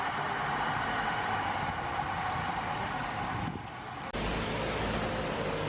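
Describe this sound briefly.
Emergency vehicle siren in city traffic, switching between a fast yelp and a steadier tone whose pitch slides slowly lower.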